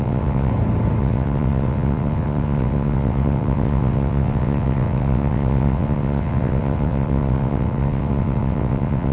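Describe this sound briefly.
Trane XR14 3-ton heat pump outdoor unit running in cooling mode: the Alliance scroll compressor and condenser fan hum steadily with a faint whine.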